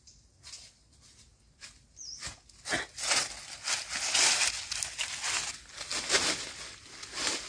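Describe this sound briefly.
Footsteps crunching through dry leaf litter and rustling past undergrowth, with many small crackles.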